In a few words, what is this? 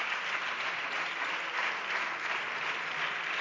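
applause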